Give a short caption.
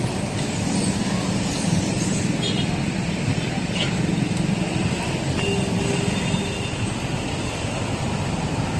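Steady street traffic: motorcycles and other motor vehicles passing, a continuous hum of engines and tyres.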